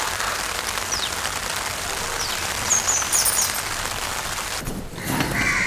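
A few short, falling bird chirps over a steady hiss. Near the end the hiss stops abruptly and a different, patchier background comes in.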